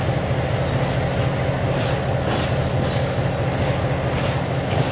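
Train on the neighbouring track, a steady low rumble of its running gear and motor, with short high-pitched rail clicks and hisses coming in from about two seconds in.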